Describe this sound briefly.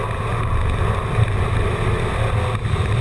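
Onboard sound of a short-track race car's engine running steadily at speed as the car laps an oval, loud and continuous.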